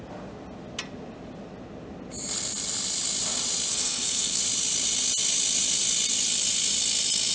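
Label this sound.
laser welder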